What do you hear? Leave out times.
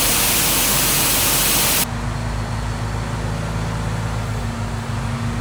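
Wheat pouring out of a hopper trailer's open bottom gate through the grate into the elevator pit.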